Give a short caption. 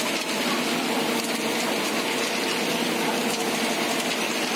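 Ajax Fiori Argo 2000 self-loading concrete mixer running with a steady hum from its engine and turning drum, while wet concrete with gravel rasps and slides down its steel discharge chute.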